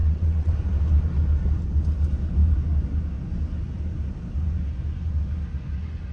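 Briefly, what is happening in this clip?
Low, steady rumble of a car moving through city streets, heard from inside the cabin.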